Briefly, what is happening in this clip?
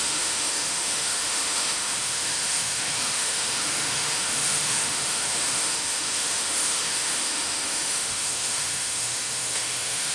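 Mytee Lite 8070 carpet extractor running, a steady vacuum-motor rush with a constant hum, its wand extracting from carpet floor mats.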